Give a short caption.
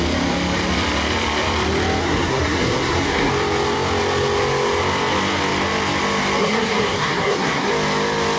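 Gas engine of a 1970s Ford crew-cab pickup at full throttle pulling a weight-transfer sled.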